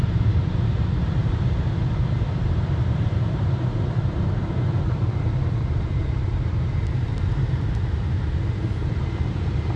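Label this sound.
car wash dryer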